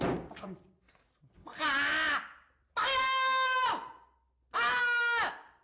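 A woman screaming in three loud, drawn-out bursts about a second apart, the first wavering and the last two held at one pitch. Papers slap onto a desk a few times just before the first scream.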